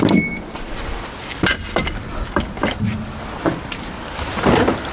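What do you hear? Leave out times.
Metal tools, buckets and jacks being loaded into a car's cargo area, clanking and clinking irregularly as they are set down.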